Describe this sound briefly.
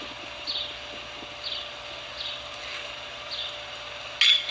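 Steel horseshoes clanking against each other and the stake.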